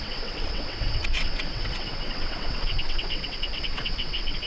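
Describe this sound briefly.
Rainforest insects calling steadily.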